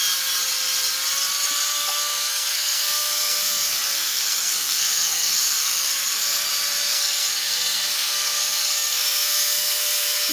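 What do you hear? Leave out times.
Hand-held angle grinder running steadily against a metal part, a loud continuous whine over a harsh hiss. Its pitch dips briefly a couple of times.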